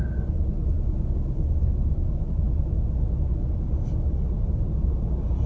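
Steady low rumble inside a car's cabin.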